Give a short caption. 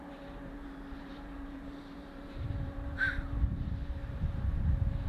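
Wind noise rumbling on the microphone, with a steady low hum and rustling handling noise.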